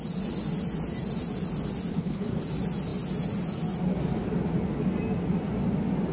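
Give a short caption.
Seoul Subway Line 4 train running, heard from its roof.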